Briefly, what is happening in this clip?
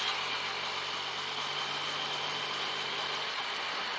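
Yamaha MT-09 Tracer's inline-three engine running at cruising speed under a heavy rush of wind and road noise, heard from a camera mounted on the motorcycle. The engine note holds steady.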